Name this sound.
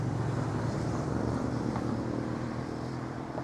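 engine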